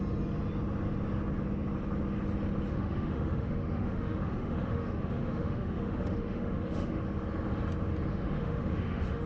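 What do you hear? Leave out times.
A passenger train running at speed, heard from inside the carriage: a steady rumble of wheels on track with a constant low hum.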